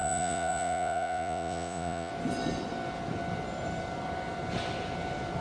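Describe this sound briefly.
Railway level-crossing warning signal sounding as one steady high tone, while an approaching Hankyu 1300 series train's wheels rumble on the rails.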